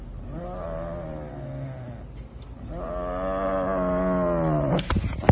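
Serval, with a whole raw chicken in its mouth, giving two long low moaning growls, the second longer and louder. A few sharp clicks follow near the end.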